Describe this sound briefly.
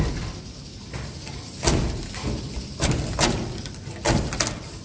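Swiftlet-nest harvesting pole with a wire-mesh basket scraping and knocking against wooden rafters as the nests are pried off: about a dozen sharp scrapes and knocks at irregular intervals.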